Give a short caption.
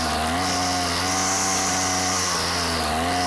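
Murray 2500 two-stroke string trimmer running at high speed.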